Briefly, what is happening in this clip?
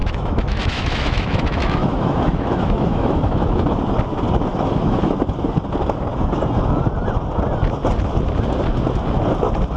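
Wooden roller coaster train running over its track: a continuous loud rumble and rattle with heavy wind rush on the microphone. Riders' voices come through.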